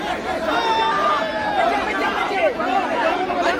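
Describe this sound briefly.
A large crowd of men calling out and shouting at once, their voices overlapping into a loud, continuous din.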